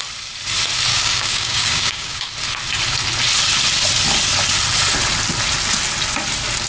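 Diced potatoes sizzling in hot vegetable oil in a frying pan, stirred with a wooden spoon that clicks lightly against the pan now and then.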